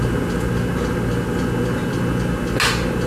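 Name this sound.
pressure cooker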